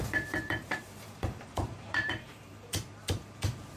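A heavy Chinese cleaver chopping cooked poultry through bone onto a thick round wooden chopping block. It lands about a dozen sharp, irregular strokes, some grouped in quick runs, and several leave a short metallic ring from the blade.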